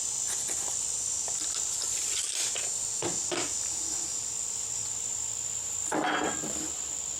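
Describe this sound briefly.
Crickets chirping steadily, with a few short knocks and taps from hand tools.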